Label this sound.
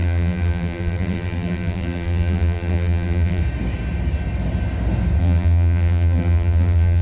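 freight train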